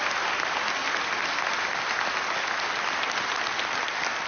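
A large audience applauding in a theatre: dense, steady clapping from many hands.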